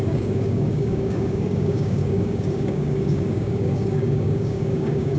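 Steady drone of an Airbus A330's engines and cabin air heard from inside the cabin as the airliner taxis slowly, with a held whine over a low hum. A single short knock near the end.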